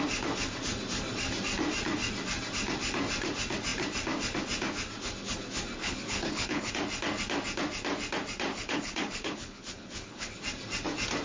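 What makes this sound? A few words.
power hammer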